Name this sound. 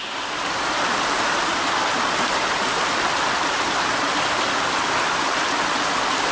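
rushing noise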